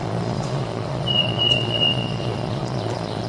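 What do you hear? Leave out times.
Wild birds calling.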